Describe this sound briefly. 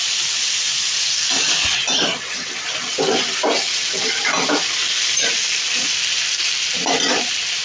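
Diced potatoes frying in hot oil in a metal kadhai with a steady sizzle, while a metal spatula stirs them, scraping and knocking against the pan again and again at an uneven pace.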